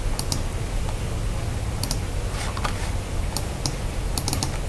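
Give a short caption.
Scattered clicks from a computer mouse and keyboard, some in quick pairs.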